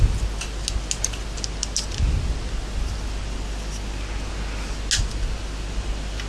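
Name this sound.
clicks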